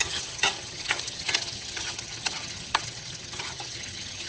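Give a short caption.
Potatoes and onions frying in hot oil in a heavy pan: a steady sizzle with frequent sharp crackles and pops.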